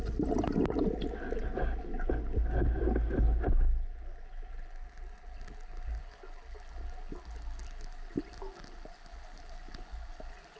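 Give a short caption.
Underwater sound of a breath-hold dive.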